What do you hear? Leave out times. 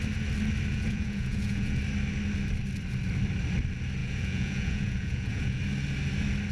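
Snowmobile engine running steadily at riding speed, its pitch rising and falling slightly with the throttle.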